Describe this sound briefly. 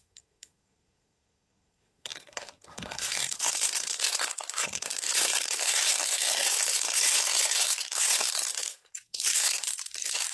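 Plastic bags crinkling and rustling as the wrapped accessories in a pistol case are handled and pulled out.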